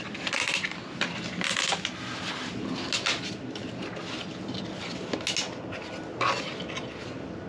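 Hard plastic portable work light and its stand being handled on a tabletop: irregular clicks, clacks and knocks about once a second, as its folding panels and parts are moved and set down.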